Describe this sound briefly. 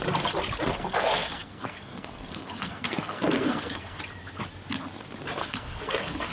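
Water splashing and trickling in a large aluminium pot as wet watermelons are lifted out of their wash water, in several separate splashes with a few short knocks between them.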